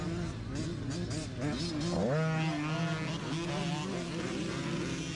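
Several mini dirt bike engines revving, their pitch rising and falling as the bikes ride off, with one engine climbing sharply about two seconds in.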